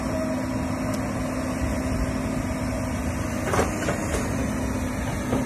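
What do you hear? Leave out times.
Komatsu hydraulic excavator's diesel engine running steadily under load while it digs and clears brush.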